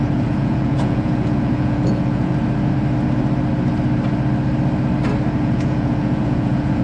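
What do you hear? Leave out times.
Large diesel farm engine idling steadily, with a constant low hum, and a few light clicks and knocks over it.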